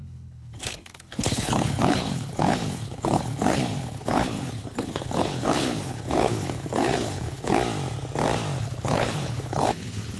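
Off-road dirt bike engine starting about a second in, then revved hard in quick repeated blips, each rising and dropping back. Near the end it settles to a steady idle.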